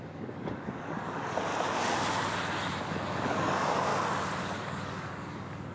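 A vehicle passing close by on the road: a rush of tyre and wind noise that swells about one and a half seconds in, is loudest around two and four seconds, then fades. A steady low rumble runs underneath.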